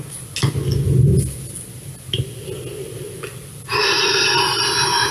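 A woman drinking from a plastic water bottle close to a headset microphone, with a few small clicks and low swallowing sounds in the first second and a half. From about four seconds in, a breath out into the microphone lasts over a second.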